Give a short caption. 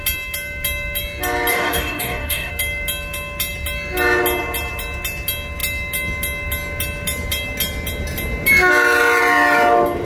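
Western-Cullen-Hayes mechanical crossing bell ringing with rapid, even strokes while the gates are down.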